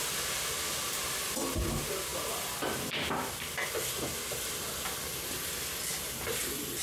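Pool shot on a small sinuca table: a sharp click of the cue striking the cue ball about one and a half seconds in, then clacks of balls colliding and hitting the cushions, with a few fainter knocks later. A steady hiss of background noise runs underneath.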